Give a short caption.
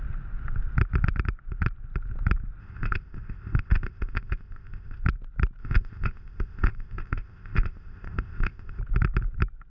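Mountain bike riding over a rocky gravel trail, picked up by a camera on the bike: a constant, irregular rattle of knocks and jolts as the tyres hit stones, over a low rumble of wind and vibration.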